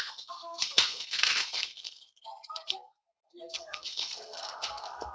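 Panini Hoops basketball card pack's foil wrapper crinkling and rustling as it is handled and torn open. The sound comes in two spells with a short quiet gap a little after the middle.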